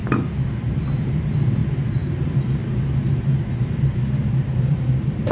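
A steady low background rumble, with handling knocks as a plastic security camera is put down on a wooden table: a sharp knock at the start and a smaller one just under half a second in. A louder brief thump comes near the end.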